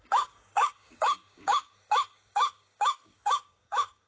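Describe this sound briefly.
Recorded white-breasted waterhen (cuốc) calls played through an AT109 bird-trapping loudspeaker.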